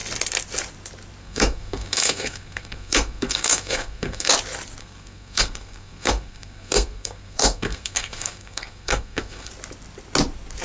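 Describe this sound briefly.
Thick slime, clear slime with eyeshadow mixed in, being pressed and folded by hand.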